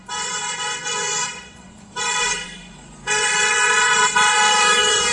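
Type R trumpet-style electric pressure horn on a motorcycle, honked four times: two short honks, a brief toot, then a long blast of about two seconds, the loudest. Two close pitches sound together.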